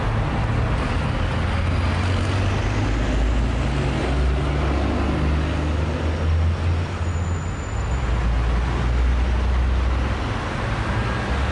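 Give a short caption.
Street traffic noise.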